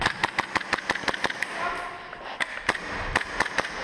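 Gas blowback airsoft pistol, a Tokyo Marui PX4, firing: two rapid strings of sharp cracks, the first in the opening second and a half and the second from about two and a half seconds in.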